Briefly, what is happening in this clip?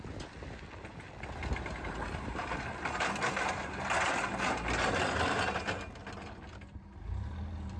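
Toyota forklift's engine running as the forklift drives over gravel, with crunching and rattling.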